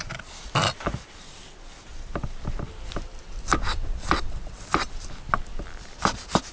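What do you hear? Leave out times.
Garlic cloves being peeled by hand, their dry papery skins rustling and tearing.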